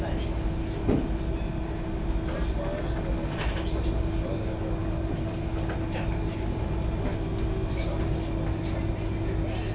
Den Haag, Nederlands - Den Haag tramway
Ride into the Den Haag tramway, from Loosduinen, Laan van Meerdervoort, Heliotrooplaan stop on the Line 3, to Elandstraat, Den Haag centrum.